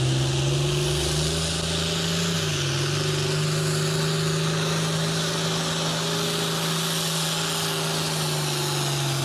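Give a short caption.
Diesel farm tractor pulling a weight-transfer sled, its engine running hard under load with the pitch sagging slowly as the sled bears down.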